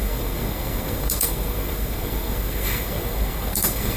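Computer mouse clicks over quiet room tone: a quick pair about one and a half seconds in, a fainter single click around three seconds, and another quick pair near the end.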